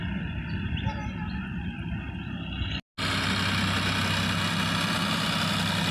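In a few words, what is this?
tractor engine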